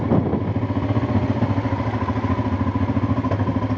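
Honda Transalp's V-twin engine running at low revs with a steady, even beat as the motorcycle rolls slowly in.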